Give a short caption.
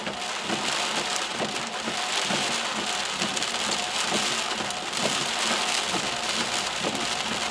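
Torrential rain pelting a car's roof and windshield, heard from inside the moving car as a dense, continuous patter.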